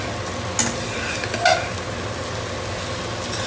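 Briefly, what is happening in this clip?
A spatula stirring and scraping soaked puffed rice with onion and tomato in a pan.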